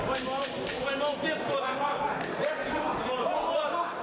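Boxing gloves landing punches: a quick run of sharp smacks near the start and another pair about two and a half seconds in, over voices calling out throughout.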